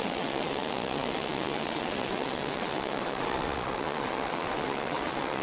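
Steady rushing of a river running through a gorge, an even wash of water noise with no breaks.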